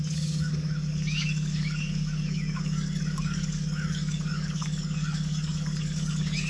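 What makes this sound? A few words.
electric motor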